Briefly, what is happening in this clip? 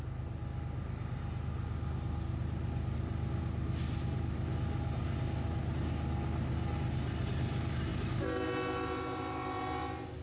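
CN diesel freight locomotives rumbling past slowly.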